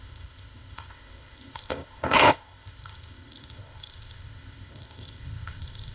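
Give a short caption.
iPod Nano 2nd generation click-wheel clicker ticking in short quick runs as the wheel is scrolled through the menus, a sign that the reconnected click wheel responds.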